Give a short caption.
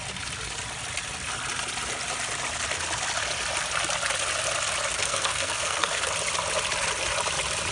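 Water trickling and splashing over rocks in a newly built, man-made rock creek running on pumped water for a test run. It grows steadily louder, ending in the splash of a small waterfall pouring over a boulder into a pool.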